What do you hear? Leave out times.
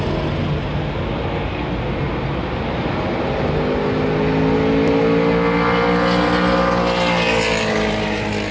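Historic race cars running at speed on the circuit, engines rising in pitch as they come on and dropping as they pass.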